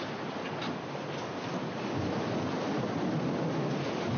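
Tsunami floodwater rushing through a town street: a loud, steady noise of churning water, with a few sharp crackles in the first two seconds.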